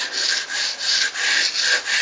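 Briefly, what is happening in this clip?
Pencil shading back and forth on a canvas sheet.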